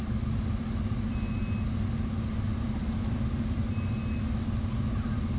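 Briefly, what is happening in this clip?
Scania bus engine idling steadily at a standstill.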